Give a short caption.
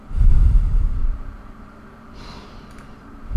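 A person's breathing.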